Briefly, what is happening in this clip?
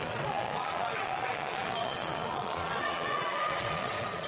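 Futsal match in a reverberant sports hall.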